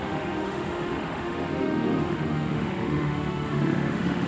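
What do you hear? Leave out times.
Road traffic.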